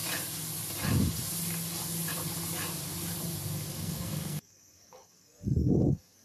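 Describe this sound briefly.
Onion-tomato masala sizzling in ghee in an aluminium kadai, with a metal spoon scraping and stirring the pan, over a low steady hum.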